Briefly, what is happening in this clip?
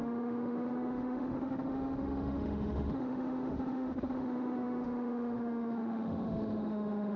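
BMW S1000RR's inline-four engine pulling hard at speed.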